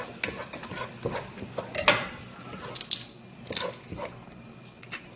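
A wooden spoon stirring and scraping diced onions in a stainless steel pot, with irregular clicks and knocks of utensils against the pot; the loudest knock comes about two seconds in, and the sounds thin out near the end.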